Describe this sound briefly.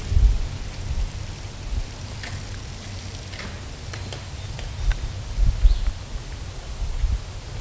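Knocks and rattles from a mountain biker moving over rocks, over a low rumble of wind on the helmet-camera microphone.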